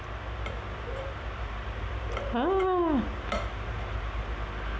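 Metal spoon stirring and lightly clinking in a glass bowl of noodle soup while misua noodles are fished out. A little after halfway comes a short voice-like sound that rises then falls in pitch, followed by a single sharp clink.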